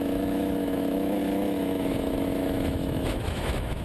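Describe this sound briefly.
An 85cc two-stroke motocross bike engine, heard from the rider's helmet, running at low speed with the throttle opening and closing. Later there is a run of quick throttle blips, the pitch rising and falling several times.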